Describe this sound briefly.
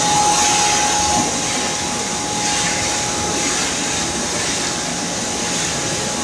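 Palm oil screw press and its fibre conveyor running.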